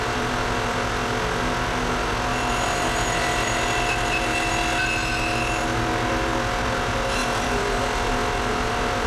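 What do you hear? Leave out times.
Band saw running steadily while an automated sled feeds a segmented-ring blank through the blade, slicing off thin discs. A steady mechanical run, with faint high tones that come and go.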